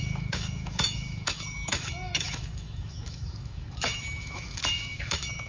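A knife chopping on a cutting board with about two strikes a second and a short pause midway, each blow with a slight metallic ring. A steady low hum runs underneath.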